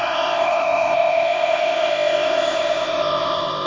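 A football commentator's drawn-out 'goooool' shout: one long held note sliding slowly down in pitch, cut off abruptly near the end.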